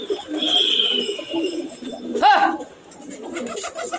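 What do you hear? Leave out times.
Domestic pigeons cooing in a low, continuous murmur.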